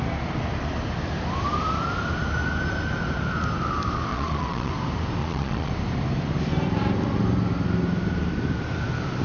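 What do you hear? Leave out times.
A fire engine's siren wailing.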